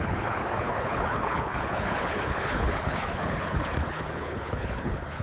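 Engine noise of an Air Canada Airbus A330 passing low overhead on landing approach, a steady rushing sound that eases slightly as the jet moves away. Wind rumbles on the microphone underneath.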